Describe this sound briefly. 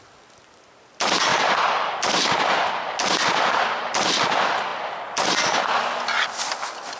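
Light rustling and clicks.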